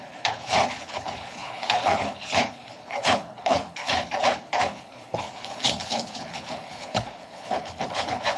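Repeated scraping and knocking of an evaporator coil's sheet-metal casing against the furnace cabinet as it is wiggled loose and lifted out, in uneven strokes about two or three a second.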